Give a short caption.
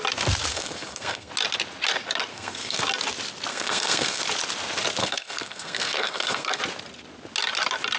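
Repeated bursts of clattering and rustling in dry brush, in clusters with short pauses.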